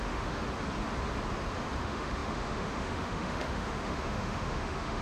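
Mountain stream running over a rocky bed: a steady, even rushing of water.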